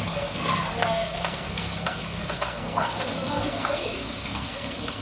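Hot oil sizzling in a wok as lemongrass is stir-fried, with the spatula stirring through it.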